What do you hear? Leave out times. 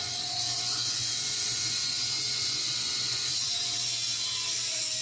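Dremel rotary tool with a cut-off wheel cutting through an old 1¼-inch galvanized steel pipe: a steady high whine with a loud hiss of grinding.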